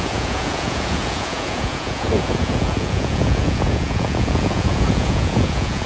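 Sea surf breaking and washing onto a sandy beach in a steady rush, with wind buffeting the microphone.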